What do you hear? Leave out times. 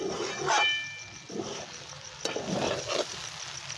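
A spatula scraping and knocking against a metal kadai as noodles are stir-fried and tossed, with a light sizzle from the pan. The strokes come irregularly.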